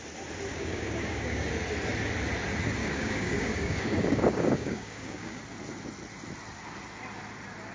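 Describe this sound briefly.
Lady Dive amphibious tour bus driving past.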